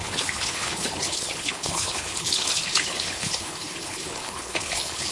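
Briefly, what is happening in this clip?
Tap water running into a sink, with many small wet ticks and squelches as a soapy sponge and hands scrub the skin of a plucked chicken.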